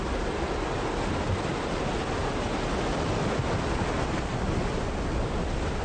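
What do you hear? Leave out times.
Avalanche of snow and ice pouring down a mountainside: a loud, steady rushing noise.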